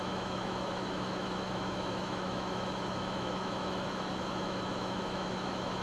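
Steady background hiss with a low, even hum and nothing else: room tone.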